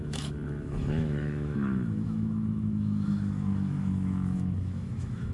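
A motor vehicle's engine running, its pitch rising and then falling between about a half and one and a half seconds in, then holding steady before easing off near the end. A single sharp camera shutter click comes just after the start.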